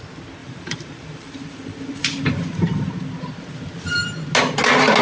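Metal baking tin clattering against the oven's wire rack as it is slid into a countertop oven: a run of sharp metallic knocks and scrapes starting about four and a half seconds in, after a few soft spatula taps.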